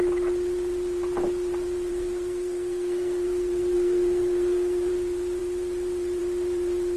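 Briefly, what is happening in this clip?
Steady pure tone of about 330 Hz from an audio oscillator played through a horn loudspeaker, setting up a standing wave against a baffle.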